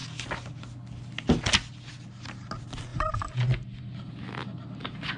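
Pages of a large softcover origami diagram book being turned by hand: paper rustling and sliding, with two soft thumps about one and a half seconds in as the pages are flattened. A steady low hum runs underneath.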